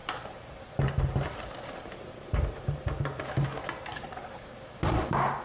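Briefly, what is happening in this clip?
Paper and craft supplies handled on a tabletop: light rustles, scrapes and taps.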